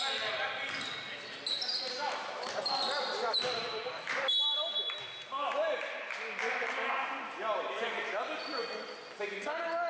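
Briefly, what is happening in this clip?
A basketball being dribbled on a gym court amid players' shouts, with short high-pitched sneaker squeaks, all echoing in a large gym.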